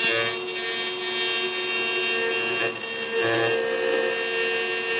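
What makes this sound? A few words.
CNC spindle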